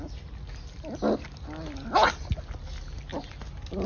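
Belgian Malinois puppies giving a few short yelps and whimpers, the sharpest and loudest about two seconds in.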